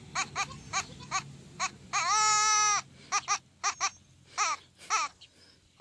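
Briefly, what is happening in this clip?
Black goat kid bleating in a rapid run of short cries.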